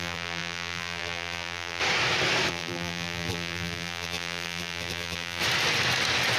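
H0-scale model freight train of tank wagons rolling along the track: a steady hiss and rattle of small metal wheels on the rails.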